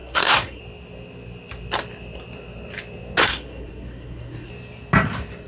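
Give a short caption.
Silicone spatula scraping and spreading thick batter in a parchment-lined metal loaf pan: short soft scrapes and paper rustles, broken by a few light clicks and taps.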